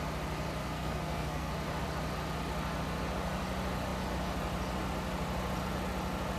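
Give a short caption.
A steady, unchanging mechanical drone with a low hum, like an engine or motor running at idle.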